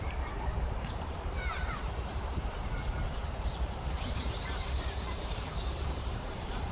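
Small birds calling over and over with short, high, arched chirps, thicker from about four seconds in, over a steady low rumble.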